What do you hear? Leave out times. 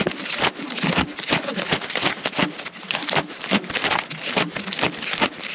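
Plastic sheet protectors in a ring binder crinkling and rustling as pages are flipped, a dense run of small crackles.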